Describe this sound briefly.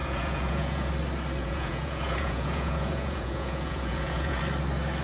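A boat's engine running with a steady low drone, under a rushing haze of water and wind noise.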